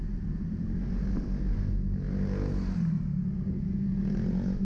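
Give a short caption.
Steady low rumble of a bicycle's tyres and wind on the bike-mounted microphone, with motorcycle engines passing close by.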